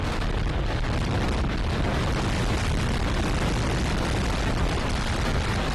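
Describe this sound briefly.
Typhoon-force wind buffeting the phone's microphone.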